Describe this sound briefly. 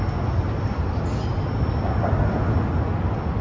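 Freight train rolling away on the rails, a steady low rumble of wheels on track as the last autorack car recedes.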